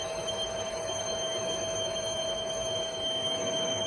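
Metal lathe running steadily, a constant whine over even machine noise.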